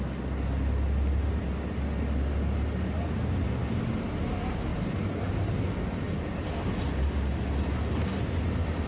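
Inside a moving road vehicle: a steady low drone of engine and road noise, with tyre noise on a wet road over it.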